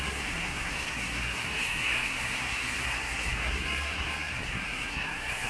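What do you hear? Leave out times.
Street traffic on a rain-wet avenue.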